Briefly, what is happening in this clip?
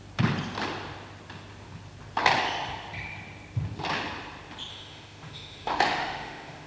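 Squash rally.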